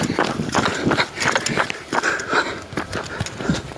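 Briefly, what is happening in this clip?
Running footsteps on a paved path.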